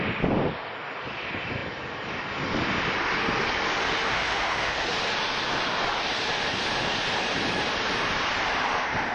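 Intercity express passenger train passing at speed: a rushing noise of wheels on rails and air that builds as the coaches come alongside, holds steady for several seconds and starts to fade near the end.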